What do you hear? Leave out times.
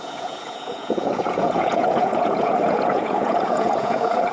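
Scuba diver breathing through a regulator underwater.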